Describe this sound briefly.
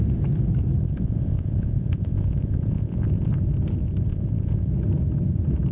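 Car driving, heard from inside the cabin: a steady low rumble of engine and road noise.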